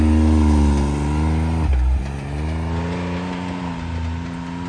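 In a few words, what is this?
UTV engine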